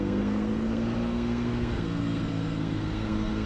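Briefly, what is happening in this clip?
Husqvarna 450 single-cylinder four-stroke supermoto engine being ridden hard, its pitch rising and falling with the throttle through the gears.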